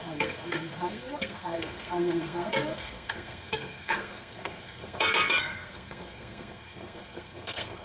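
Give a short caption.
A spoon stirring and scraping onions sautéing in an aluminium pot, with light sizzling and repeated clicks of the utensil on the pot.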